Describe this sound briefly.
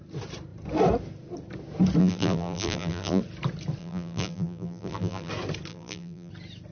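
Steady low hum of a boat engine, with scattered knocks and clicks on the boat as a jigging rod and spinning reel are worked.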